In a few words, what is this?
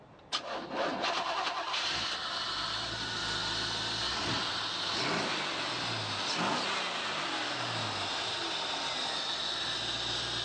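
car engine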